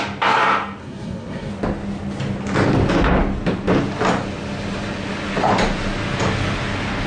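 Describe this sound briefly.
Irregular knocks and clatter of hard objects being handled.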